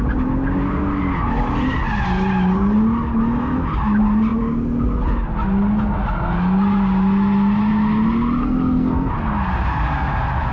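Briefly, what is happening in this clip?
Infiniti G35's 3.5-litre VQ V6 engine heard from inside the cabin while drifting.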